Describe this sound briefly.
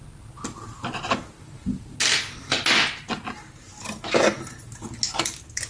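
Scattered clicks and scrapes of a screwdriver on screws and of a circuit board being handled as the iMac's LED backlight inverter board is unscrewed and lifted out of the case.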